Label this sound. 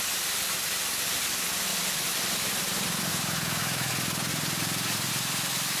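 waterfall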